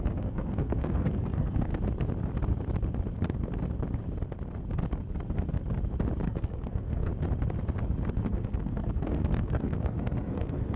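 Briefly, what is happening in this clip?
Wind rushing over the microphone on a moving motorcycle, over a 2009 Harley-Davidson Sportster Custom's air-cooled V-twin engine running steadily at cruising speed.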